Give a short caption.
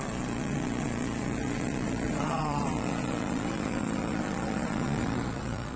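Motorcycle engine running steadily while the bike is ridden.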